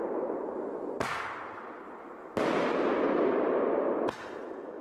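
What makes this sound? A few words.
firework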